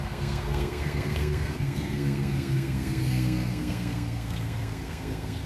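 A motor vehicle's engine running steadily with a low hum, its pitch wavering slightly but never rising into a rev.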